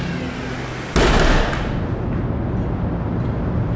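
A sudden loud boom about a second in, fading into a steady low rumbling noise.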